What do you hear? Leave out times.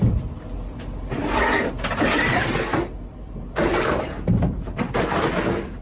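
Junk being unloaded from the back of a box truck: plastic-wrapped mattresses and furniture dragged across the metal floor and thrown out, with repeated thuds, knocks and crackling plastic.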